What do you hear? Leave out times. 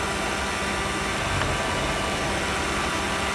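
Roomba robot vacuum running, heard from a phone riding on top of it: a steady whirr of its motors, suction fan and brushes.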